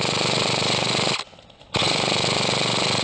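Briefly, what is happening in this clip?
Lonex M4-style airsoft electric rifle (AEG) firing three full-auto bursts, the gearbox cycling in a fast rattle.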